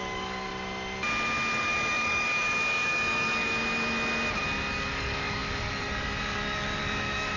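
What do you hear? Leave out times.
Onboard sound of a Porsche 911 GT3 R's flat-six racing engine.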